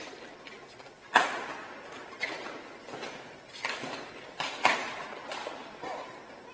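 Badminton rackets striking a shuttlecock in a fast doubles rally: about seven sharp smacks, roughly a second apart, each ringing in the hall's echo. The two hardest hits come about a second in and about four and a half seconds in.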